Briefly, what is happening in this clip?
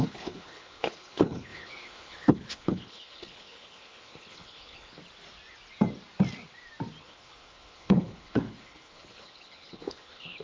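Short sawn wooden boards being handled and stacked on a plank floor, knocking against each other and the deck in irregular single knocks, some louder than others.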